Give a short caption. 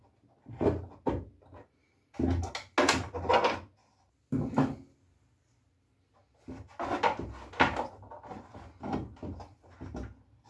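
Handling noise from a carbon-fibre RC boat hull being shifted on a wooden workbench while wires and plugs are fitted inside it: scattered clicks, taps and knocks.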